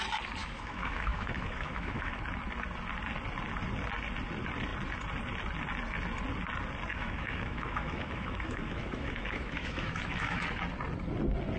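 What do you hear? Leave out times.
Knobby mountain bike tyres rolling over a gravel forest track.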